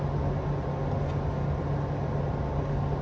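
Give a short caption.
Steady low hum and rumble of background machinery, unchanging throughout.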